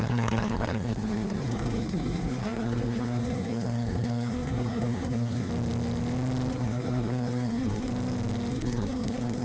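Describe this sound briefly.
Small RC aircraft's motor and propeller droning steadily in flight, its pitch dipping and rising a few times, over a constant rush of wind noise.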